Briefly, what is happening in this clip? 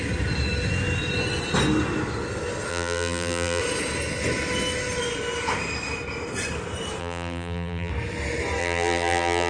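Freight train of hopper cars rolling slowly past, wheels squealing in thin, steady high-pitched tones that come and go over a continuous rumble and clatter of wheels on rail.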